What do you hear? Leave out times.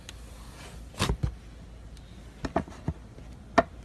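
Fingers poking holes into a thick block of clay slime, giving irregular sharp pops and clicks, about a dozen.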